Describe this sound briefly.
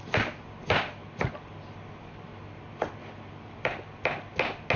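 Knife chopping a tomato on a cutting board: sharp taps of the blade hitting the board, in quick runs of several strokes with short pauses between. A faint steady low hum sits underneath.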